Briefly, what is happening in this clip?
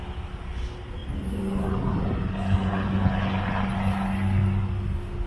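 A motor vehicle's engine running with a steady low hum.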